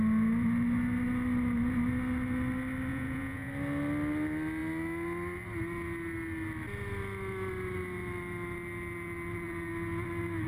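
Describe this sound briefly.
Motorcycle engine heard onboard at high revs on a racetrack, its pitch rising and falling slowly through the corners.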